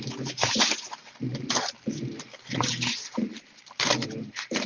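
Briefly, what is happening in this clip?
Foil trading-card pack wrappers being torn open and crinkled by hand, in quick irregular rustles.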